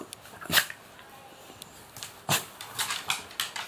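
A dog making a few short sounds while being rubbed, with two sharp sudden sounds, the loudest near the start of the second second. Near the end comes a run of quick clicks as it gets to its feet on the wooden floor.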